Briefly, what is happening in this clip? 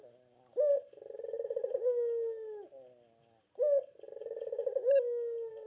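Caged Barbary dove (puter) cooing in a deep voice: a short note.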